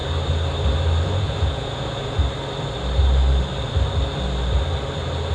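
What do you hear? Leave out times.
Steady hum of a shop fan or ventilation unit, with a low rumble that swells and fades unevenly.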